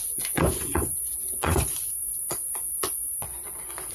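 Two sharp knocks about a second apart, with a few lighter clicks, over a steady high-pitched hiss.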